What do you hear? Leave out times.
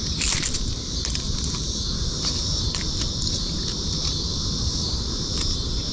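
Steady high-pitched chorus of insects.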